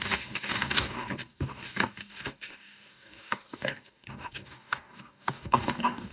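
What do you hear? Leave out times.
Paper envelope and cardboard box packaging being handled: irregular rustling and scraping with short taps and clicks.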